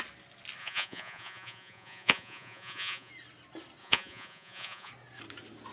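A curved chopping blade hacking at the fibrous husk of a whole coconut on hard earth: four sharp strikes at irregular intervals, with a few lighter knocks between them, the loudest about two seconds in.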